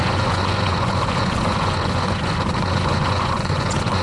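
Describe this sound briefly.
Steady, loud rumble and rattle of a mountain bike rolling over a gravel forest road, picked up by a camera mounted on the bike.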